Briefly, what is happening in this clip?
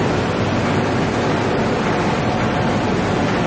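Lithium battery recycling line running: a loud, steady machinery noise with a low hum.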